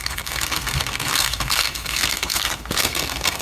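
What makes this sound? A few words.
paper envelope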